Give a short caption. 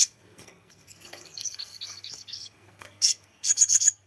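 Male olive-backed sunbird (sogon) singing.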